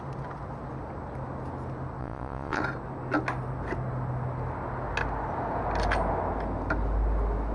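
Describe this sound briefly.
Scattered light metal clicks and knocks as a Jetstream steel handlepost stem is fitted onto a Dahon folding bike's steerer and its bolt is worked with a hex key.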